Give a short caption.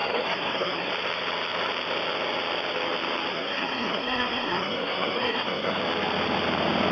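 Single-engine floatplane's piston engine running steadily while the plane taxis on the water.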